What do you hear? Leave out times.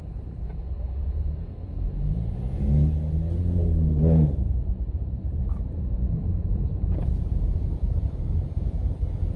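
Cabin sound of a Volkswagen Jetta 1.4 turbo driving: a steady low engine and road rumble.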